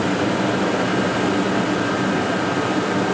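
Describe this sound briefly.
Air Tractor 802's single turboprop engine and propeller running steadily as the plane taxis, a constant tone with a fixed pitch.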